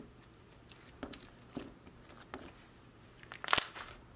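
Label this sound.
slime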